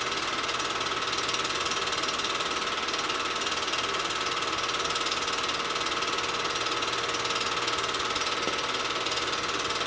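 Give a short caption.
8mm film projector running: a steady mechanical whir with the fast, even clatter of its film-advance mechanism, unchanging throughout.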